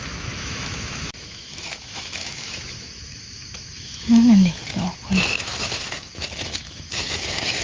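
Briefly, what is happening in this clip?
Dry leaf litter rustling and crackling as it is turned over by hand to uncover mushrooms.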